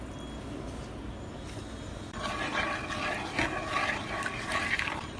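Spatula stirring granulated sugar and water in a nonstick pan, an irregular gritty scraping that starts about two seconds in, over a low steady background hum.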